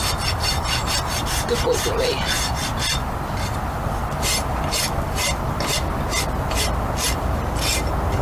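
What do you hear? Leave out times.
Hoof rasp filing the edge of a horse's hoof wall in repeated scraping strokes, tidying off the ragged, crumbly bits.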